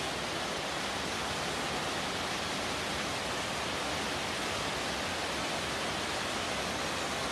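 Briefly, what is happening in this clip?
Underground cave waterfall.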